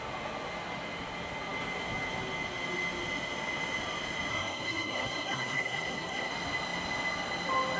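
Kaohsiung MRT Red Line metro train rolling slowly round a curve and through a switch into the station, its wheels squealing with a steady high-pitched tone over the rumble of the cars, slowly growing louder. Near the end a cluster of other steady tones joins in.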